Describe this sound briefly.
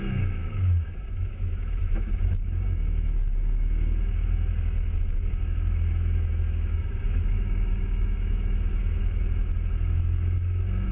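BMW motorcycle engine heard from a camera mounted on the bike while riding, its note rising and falling with throttle and gear changes.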